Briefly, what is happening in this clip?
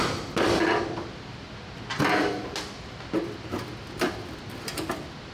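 Hammer blows on a Panhard EBR 90's sheet-metal mudguard, panel beating it back into shape on a steel workbench. The blows come in irregular bursts.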